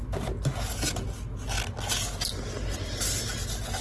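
Hands handling paper and cardboard inside a box: faint rustling and rubbing with a few light scrapes, as a rolled paper scroll is lifted out.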